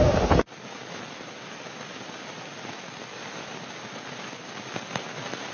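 Storm wind buffeting the microphone, cut off abruptly about half a second in, then a steady hiss of heavy rain falling on a flooded street.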